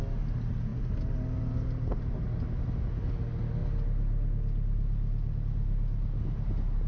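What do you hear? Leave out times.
Turbocharged K20 four-cylinder engine of an Acura RSX Type-S running under way.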